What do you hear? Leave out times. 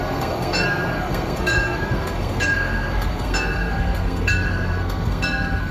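MBTA commuter rail coaches passing close by.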